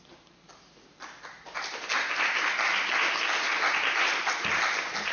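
Audience applauding in a lecture hall, starting about a second in and building quickly to full strength.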